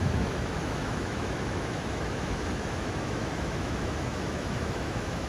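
Waterfall: falling water making an even, steady rushing noise.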